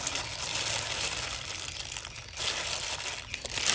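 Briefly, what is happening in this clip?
Thin plastic food-prep glove crinkling and rustling as a gloved hand squeezes and mixes small fish pieces in a stainless steel bowl, irregular with a few louder swells.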